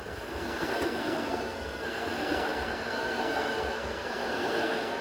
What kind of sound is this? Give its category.
Soundscapes > Urban